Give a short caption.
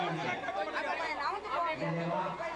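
A packed crowd of people talking and calling out all at once, many voices overlapping.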